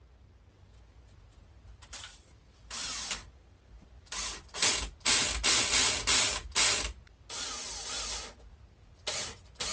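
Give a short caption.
Cordless drill running in many short bursts, drilling pilot holes and driving drywall screws into the wooden panel frame's cross braces.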